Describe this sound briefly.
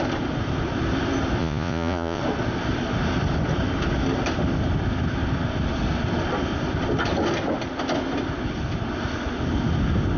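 Volvo EC210B tracked excavator at work: its diesel engine runs steadily under load.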